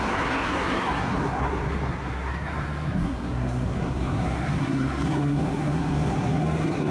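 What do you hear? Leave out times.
Road traffic.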